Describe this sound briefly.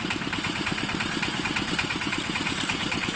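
Concrete mixer's engine running steadily, with an even pulse.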